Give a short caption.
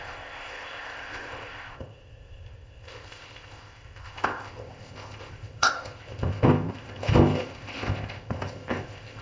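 Breakfast tableware handled at a kitchen table: scattered clinks of spoons, cups and jars and light knocks on the table.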